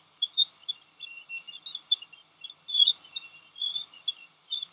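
Jupiter's radio/electromagnetic emissions, recorded by NASA spacecraft instruments and converted into audible sound: a rapid, irregular stream of short high chirps and blips over a faint hiss.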